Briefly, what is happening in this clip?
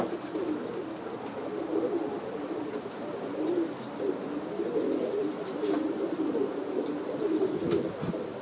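Several pigeons cooing, their coos overlapping without pause.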